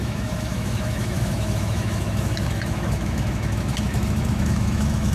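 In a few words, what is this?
car engine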